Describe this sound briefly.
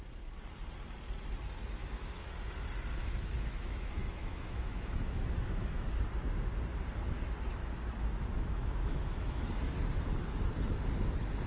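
Low rumble of road and wind noise from a car driving through town traffic, heard on the car-mounted camera's microphone.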